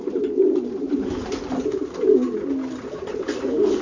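A loft of racing pigeon cocks cooing, many birds at once, their coos overlapping into one steady low chorus.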